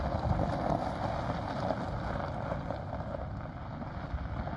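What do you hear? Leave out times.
Wind buffeting the microphone outdoors.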